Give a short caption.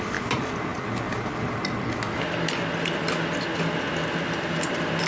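Flamin' Hot Doritos tortilla chips being bitten and chewed close to the microphone: a few single crunches.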